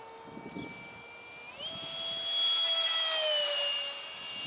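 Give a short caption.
The 70 mm electric ducted fan of a foam RC jet whining in flight.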